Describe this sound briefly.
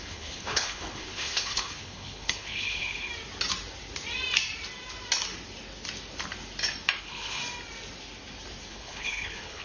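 A metal spoon and wooden chopsticks clink and scrape against a stainless steel bowl as seasoned fish pieces are stirred, in many quick taps.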